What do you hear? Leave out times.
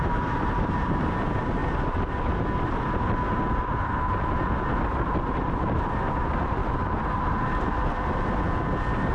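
Kaabo Wolf King GT electric scooter riding at speed.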